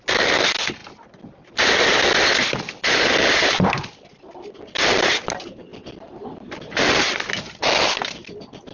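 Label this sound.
chainsaw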